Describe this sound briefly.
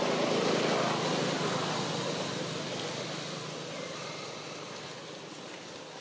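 A road vehicle passing by.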